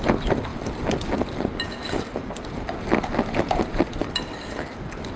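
Wire whisk beating a runny pecan pie filling of syrup and eggs in a glass bowl: faint, irregular light clinks of the wires against the glass.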